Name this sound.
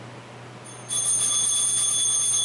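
altar bell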